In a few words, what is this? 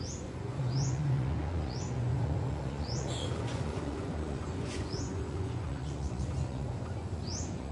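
bird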